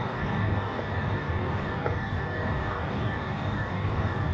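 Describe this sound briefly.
A kitchen knife chopping on a plastic cutting board.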